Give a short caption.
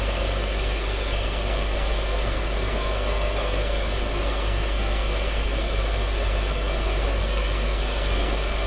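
Steady background hiss over a constant low hum, with no distinct events.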